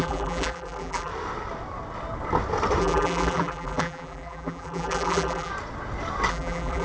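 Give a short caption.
Work on an old shingle roof: a hand tool knocking and scraping on the roofing, with several sharp cracks.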